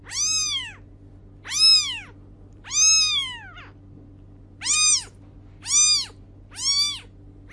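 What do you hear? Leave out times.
A young kitten meowing over and over.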